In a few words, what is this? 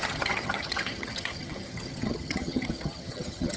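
applause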